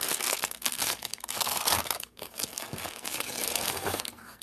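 Clear plastic packaging crinkling and rustling in quick irregular crackles as a gun cable lock wrapped in it is handled and pulled from its box, with a brief break a little past two seconds in.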